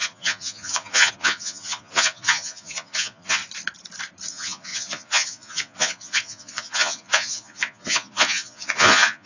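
An Angel Answers oracle card deck being shuffled by hand: a long run of quick, irregular card flicks and taps. There is a louder thump about nine seconds in, and the shuffling stops about a second before the end.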